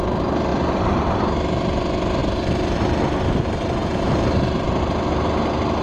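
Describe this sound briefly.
KTM dirt bike engine running steadily while ridden along a road, held to gentle throttle because the engine is still being run in.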